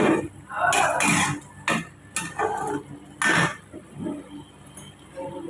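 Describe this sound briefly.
Flat metal spatula scraping and knocking against a metal kadhai while stirring and turning wet mustard greens.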